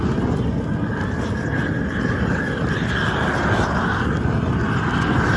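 Weed Dragon propane weed torch burning, a steady rush of gas flame held on the weeds.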